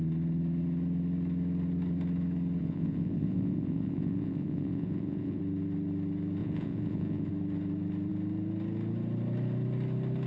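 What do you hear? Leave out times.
Motorcycle-engined dwarf race car's engine heard from on board, running at low speed with the revs wavering up and down.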